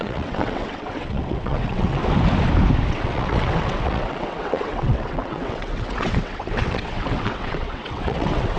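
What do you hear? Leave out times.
Wind buffeting the microphone over small waves washing onto the beach, with splashing from a hooked bluefish thrashing at the surface in the shallows.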